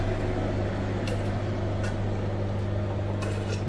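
Microwave oven running with a steady low electrical hum, with a few faint clicks.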